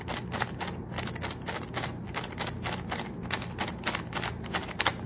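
WRM V9 magnetic speedcube with maglev in place of its springs, turned quickly in the hands: a rapid, irregular string of light plastic clicks as the layers snap into alignment, several a second, in runs of repeated slice turns. Its turning is so smooth.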